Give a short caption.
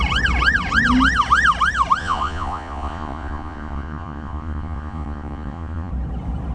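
A police car siren in fast yelp mode.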